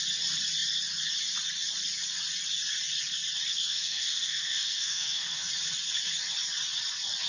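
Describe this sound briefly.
Steady, high-pitched drone of an insect chorus.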